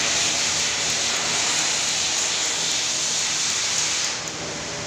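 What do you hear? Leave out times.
Pet grooming blow dryer running.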